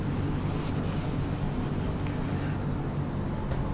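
Whiteboard eraser wiping a whiteboard: a faint, even scrubbing that fades out about two-thirds of the way through.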